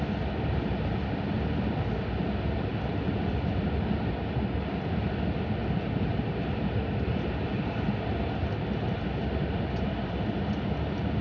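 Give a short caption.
Cabin noise of an E5 series Shinkansen running at high speed through a tunnel: a steady, dense rumble and rush of wheels and air.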